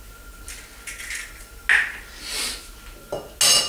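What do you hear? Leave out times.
Kitchenware handled on a worktop: a glass and crockery clinked and set down, a dozen or so sharp knocks and clinks at irregular intervals. A faint thin steady tone sits under them throughout.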